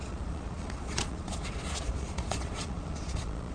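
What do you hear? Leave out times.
Trading cards being handled and sorted in the hands: soft sliding and flicking of card stock against card stock.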